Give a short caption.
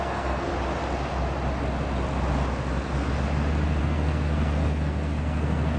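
Railway rotary snowplow working through deep snow, its engine running continuously.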